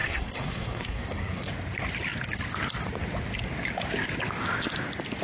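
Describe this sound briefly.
Kayak paddle strokes on calm water: the blades dip and swirl through the water, and drips trickle and patter off them between strokes.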